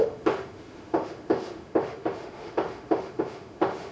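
Chalk writing on a chalkboard: a run of about ten short, sharp taps and scrapes as Chinese characters are written, two or three strokes a second.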